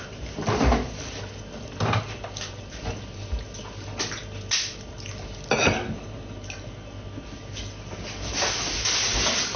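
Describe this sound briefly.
Kitchen clatter: dishes and utensils knocked and set down, with scattered sharp clicks.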